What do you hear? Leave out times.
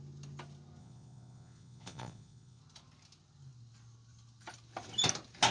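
Hydraulic floor jack letting a car's fuel tank down.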